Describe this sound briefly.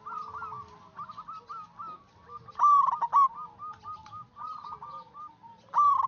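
Zebra dove (perkutut) cooing in runs of quick staccato notes.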